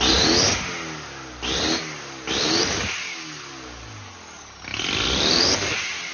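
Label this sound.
motorcycle engine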